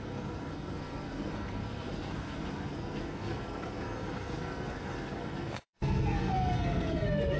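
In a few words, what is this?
siren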